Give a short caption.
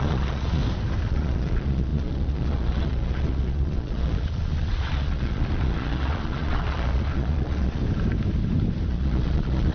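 Wind buffeting the microphone: a steady low rumble, with louder hissing gusts swelling and fading several times.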